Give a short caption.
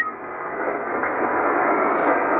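Tecsun PL-880 shortwave receiver's speaker giving a steady hiss of band noise and static while tuned in single sideband.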